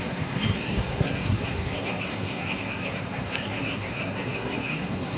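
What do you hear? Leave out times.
Birds singing faintly: a steady run of quick, high chirps and warbles. A low rumble sits underneath.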